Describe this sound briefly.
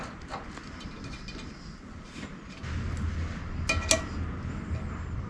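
Hand tools clinking on the metal of a jaw crusher part as a screw hole is tapped.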